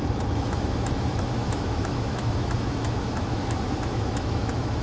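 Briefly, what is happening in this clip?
Inside a Volvo V70's cabin, low engine and road rumble as the car slows to a stop.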